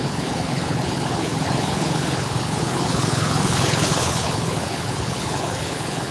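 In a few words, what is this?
ambient noise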